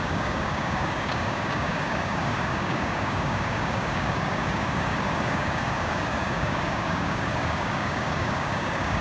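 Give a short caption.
Steady rushing of water spilling over a river's rock cascade and weir.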